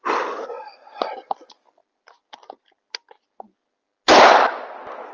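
A .30-06 rifle firing a single shot about four seconds in: a sharp, loud crack that trails off over about a second. Before it there is a brief rustle and a few faint clicks.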